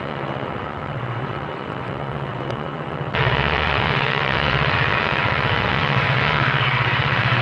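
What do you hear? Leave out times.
Southern Pacific diesel freight locomotives climbing the grade.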